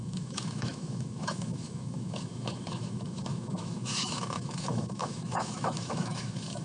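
Pages of a large hardcover picture book being handled and turned: faint scattered paper rustles and soft taps, busiest about four to five seconds in, over a low steady room hum.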